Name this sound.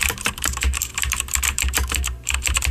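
clicking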